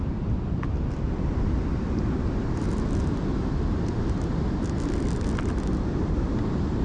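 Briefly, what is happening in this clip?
Steady rushing noise of wind and water on an action-camera microphone, strongest at the low end.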